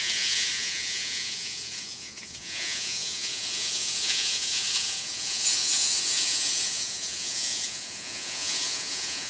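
Small stainless steel tumbling media (a jewelry mix of tiny pins, cylinders and balls) pouring from a plastic bottle into a vibratory tumbler bowl of soapy water and metal parts. It makes a steady hissing rattle that dips briefly about two seconds in.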